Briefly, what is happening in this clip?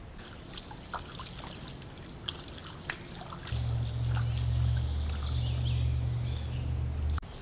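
Shallow creek water trickling, with scattered splashes and sharp clicks as a raccoon wades and climbs a leaning branch.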